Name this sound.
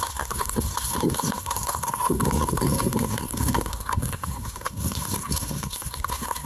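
shaving brush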